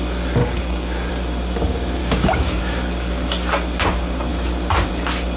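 Olive oil being poured into a large nonstick pot: quiet kitchen handling, with a few faint clicks and light taps spread through it over a steady low hum.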